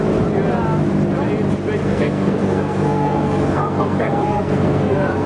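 Small motorboat's engine running steadily, with voices calling over it.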